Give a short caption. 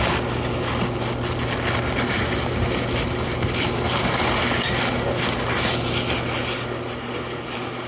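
Pet rats rummaging in a dish of chopped boiled egg.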